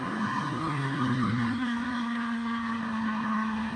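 Chrysler 300 sedan doing a burnout: the engine revs up over the first second, then is held at steady high revs while the rear tyres spin and squeal.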